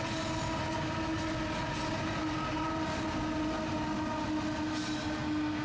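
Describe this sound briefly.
A Pacific National coal train passing close by: its diesel locomotives run with a deep rumble and several steady tones that sag slightly in pitch as they go past.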